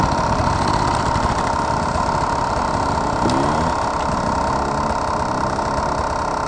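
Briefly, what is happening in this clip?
Dirt bike engines running and revving, the pitch rising and falling again and again as the bikes pull away and ride off.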